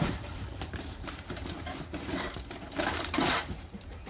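Hands rummaging through a box of small household items: irregular rustling and crinkling with light knocks, loudest at the start and again about three seconds in.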